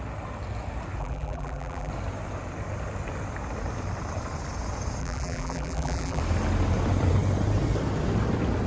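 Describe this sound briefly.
Street sound with a vehicle on cobblestones.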